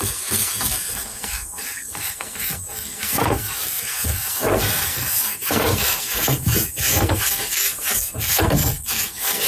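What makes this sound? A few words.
paintbrush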